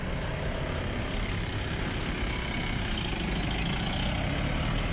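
Steady outdoor rumbling noise, low and even, with no separate events or pitched tones.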